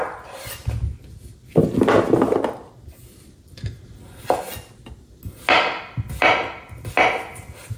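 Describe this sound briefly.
A kitchen knife cutting small Yukon Gold potatoes on a wooden cutting board, with irregular knocks of the blade on the board. Cut pieces are dropped onto a metal sheet pan.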